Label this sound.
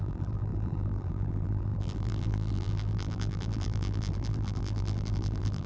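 scratch-off ticket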